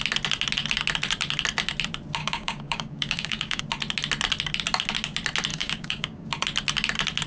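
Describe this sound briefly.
Continuous fast typing on a GEON F1-8K mechanical keyboard with lubed Everglide Dark Jade Black switches on 60 g springs, a polycarbonate plate and GMK keycaps: a dense stream of key clacks.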